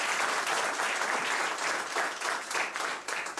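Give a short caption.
A small audience applauding, many hands clapping together.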